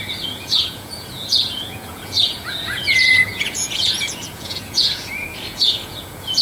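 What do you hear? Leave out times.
European goldfinches twittering.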